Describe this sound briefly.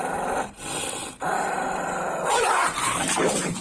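Pit bull growling continuously.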